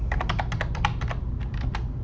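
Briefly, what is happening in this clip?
Computer keyboard typing.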